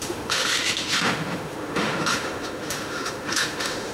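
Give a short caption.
Soft rustling and handling as a large green leaf is laid on a metal dish and grilled salmon pieces are set on it with chopsticks.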